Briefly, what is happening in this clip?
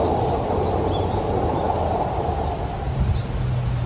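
Wild birds calling: scattered short, high chirps and a few faint rising-and-falling calls over a steady low rumble.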